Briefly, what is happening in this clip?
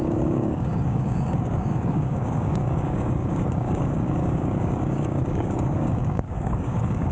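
Yamaha motorcycle engine accelerating.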